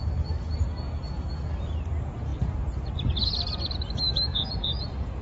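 Small bird calling: a run of thin, high, evenly spaced notes, then, about three seconds in, a louder rapid twittering run lasting nearly two seconds. A steady low rumble runs underneath.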